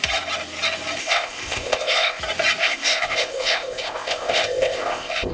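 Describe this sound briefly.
Crab meat sizzling in a hot nonstick frying pan while being stirred and broken up, with repeated short scraping strokes of a utensil against the pan.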